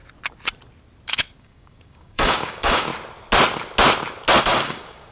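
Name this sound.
pistol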